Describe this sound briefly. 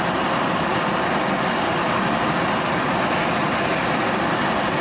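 Gas torch burning steadily against a Honda Dio scooter's exhaust muffler, with flames pouring out of the muffler as the carbon buildup inside burns off: a constant, unbroken rushing noise of the gas jet and fire.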